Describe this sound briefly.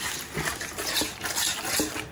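Metal spoon stirring a thick yogurt and spice-paste marinade in a stainless steel bowl: faint, irregular soft scraping strokes.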